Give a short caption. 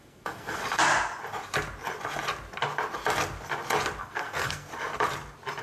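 Chef's knife chopping macadamia nuts on a plastic cutting board.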